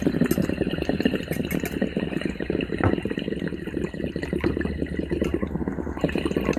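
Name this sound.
dab rig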